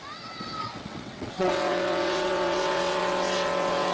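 The S.S. Badger's steam whistle blowing one long, loud, steady blast that starts about one and a half seconds in, a rich tone of many even harmonics. Before it, a few short bird calls.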